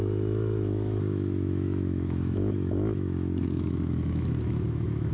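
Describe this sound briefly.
Kawasaki KLX110R pit bike's single-cylinder four-stroke engine through a Big Gun EVO full exhaust, running under riding load on a dirt trail. The revs rise and fall over and over as the rider works the throttle and shifts gears.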